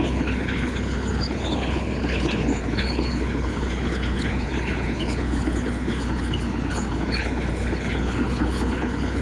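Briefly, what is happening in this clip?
Heavy diesel earthmoving machinery running steadily under load with a dense mechanical clatter.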